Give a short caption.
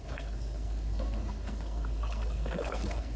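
Creek water sloshing and splashing as a person wades waist-deep and plunges an arm under the surface.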